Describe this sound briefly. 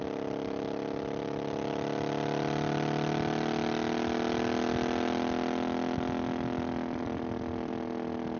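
A Triumph Bonneville Scrambler 900's 900cc parallel-twin engine runs under way through an aftermarket "VW pipes" exhaust.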